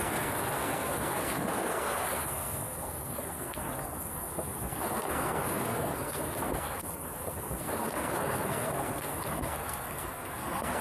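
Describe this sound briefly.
Small waves washing up a flat sandy beach at the water's edge.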